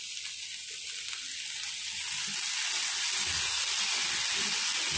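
Sliced potatoes, onion, cabbage and carrot sizzling in oil in a frying pan, a steady hiss that grows gradually louder as water is sprinkled over them by hand.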